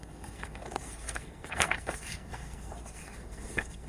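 Paper pages of a picture book rustling and crinkling as they are turned and handled, loudest about two seconds in, over a low steady hum.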